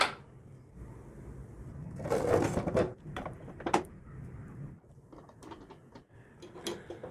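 Hands refitting a chop saw's abrasive cut-off wheel and metal flanges onto the spindle: scattered clicks and taps of metal parts, with a longer scraping rustle about two seconds in.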